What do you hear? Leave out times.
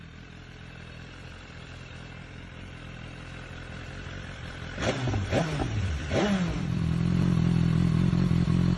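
2018 BMW S1000RR inline-four revved at standstill through an SC Project exhaust. Repeated quick throttle blips fall back with pops and crackles.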